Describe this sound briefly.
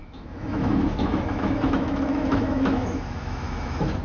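Truck engines running steadily under load during a winch recovery of a stuck truck.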